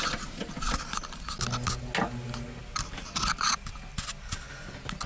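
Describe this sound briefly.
Scattered metal clicks and scrapes as a hand tap held in a tap wrench is set and turned in a drilled hole in an aluminium hull, cutting the thread for an M8 bolt.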